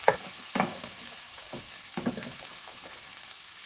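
Chicken pieces and sliced onions sizzling steadily in a frying pan while a spatula stirs them, scraping against the pan a few times.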